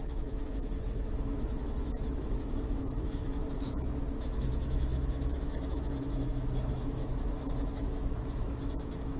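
Coloured pencil scratching on paper in runs of quick, short shading strokes, with brief pauses between runs.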